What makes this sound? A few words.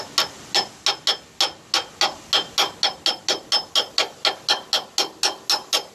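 hammer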